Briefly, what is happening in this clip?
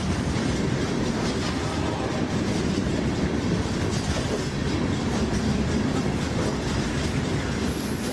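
Open-top wetrock hopper cars of a freight train rolling past close by, with the steady rumble and clatter of steel wheels on the rail.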